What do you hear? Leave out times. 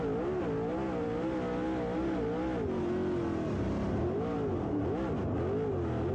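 Dirt late model race car engine at racing speed, its pitch rising and falling over and over as the throttle is opened and lifted.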